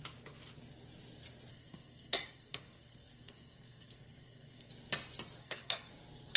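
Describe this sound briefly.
Metal spoon stirring garlic sautéing in melted butter in a stainless steel pot, clinking and scraping against the pot in irregular spells, over a steady sizzle.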